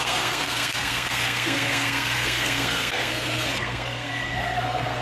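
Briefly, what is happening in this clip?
Water poured into a hot frying pan of sautéed onion and squash, sizzling and hissing, with a few sharp clacks of a spatula against the pan.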